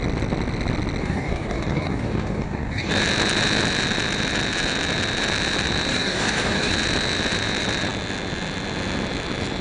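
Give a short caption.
Onboard sound of an electric RC airplane's motor and propeller whining steadily, with wind rushing over the camera's microphone.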